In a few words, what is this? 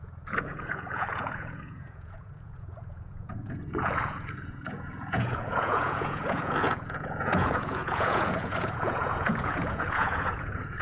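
water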